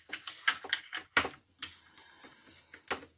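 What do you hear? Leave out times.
Irregular small clicks, taps and scrapes of a screwdriver and fingers working at the plastic cable clamp inside an electric fan's housing to take out the power cord, with a few sharper knocks.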